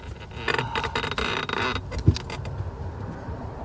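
Rustling and crinkling of takeout food packaging being handled for about a second, followed by a single dull thump.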